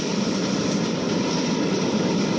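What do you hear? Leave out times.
Freight train cars rolling steadily past: a continuous rumble and rattle of steel wheels on rail, with three short sharp clacks.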